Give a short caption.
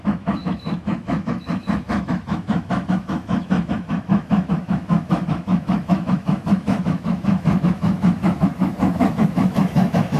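Steam locomotive hauling a passenger train, its exhaust chuffing in a fast, even beat that grows steadily louder as it approaches.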